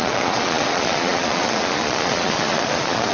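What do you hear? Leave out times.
Rushing water of the partly frozen Chaudière River falls pouring through openings in the ice.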